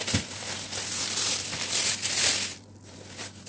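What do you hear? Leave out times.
Thin plastic grocery bags rustling and crinkling as groceries are taken out of them by hand, with occasional short knocks of items being set down.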